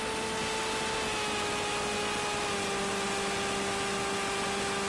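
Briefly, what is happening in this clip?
Electric motor and propeller of an FPV model plane picked up by the onboard camera's microphone: a steady, loud drone with a pitched whine over heavy hiss.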